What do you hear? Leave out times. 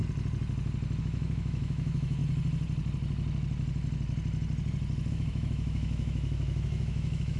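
An engine running steadily at an even speed for the whole stretch, with no revving, idling or stopping.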